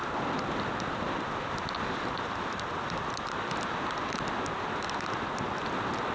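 Steady rush of wind and tyre hiss from a bicycle running fast downhill on a wet road, with scattered sharp ticks.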